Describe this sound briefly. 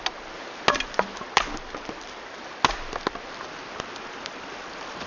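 Steady rush of river rapids.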